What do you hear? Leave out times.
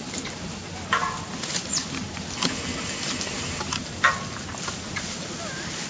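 Macaques moving about and foraging in grass and dry leaf litter: a scattering of short rustles and pats over a steady faint high hiss.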